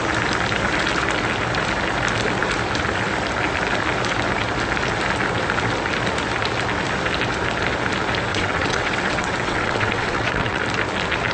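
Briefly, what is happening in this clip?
Vegetable broth boiling in a stainless steel saucepan: a steady bubbling with many small pops and crackles.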